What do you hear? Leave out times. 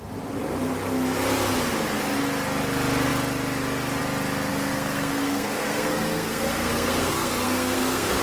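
LS3 V8 on an engine dyno making a wide-open-throttle pull on 116-octane leaded race gas. The engine note climbs steadily as the revs sweep from about 3,000 to 6,400 RPM.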